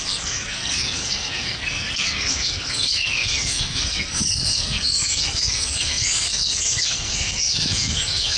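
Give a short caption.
A chorus of small birds chirping and calling without a break, many short high chirps and quick sweeping notes overlapping. A low rumble comes and goes underneath.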